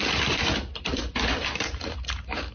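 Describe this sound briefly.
A person biting into and chewing crunchy food close to the microphone.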